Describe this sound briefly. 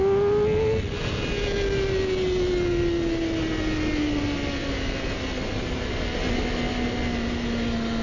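Suzuki GSX-R600 inline-four engine under way.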